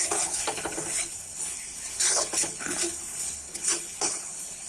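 Metal spatula scraping and knocking against a metal kadai as a thick tomato masala is stirred, with a light sizzle of the masala frying in oil and ghee underneath. A few sharp clacks of the spatula on the pan come near the end.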